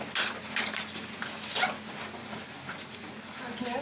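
Scattered rustles and light knocks, several in the first two seconds and a few more near the end, of a classroom of students getting papers out. Between them is quiet room tone with a faint steady hum.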